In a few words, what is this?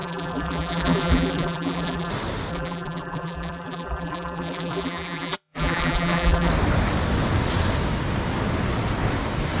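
ocean waves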